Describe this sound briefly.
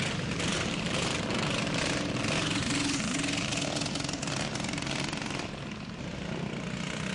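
Loud small-engine minibike running hard.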